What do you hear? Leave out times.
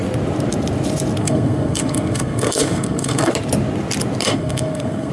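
Scissors snipping and clear tape being handled on cardboard.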